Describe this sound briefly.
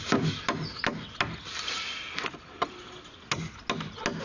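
STRYI woodcarving gouge struck repeatedly with a mallet, its edge cutting into a hard wooden board.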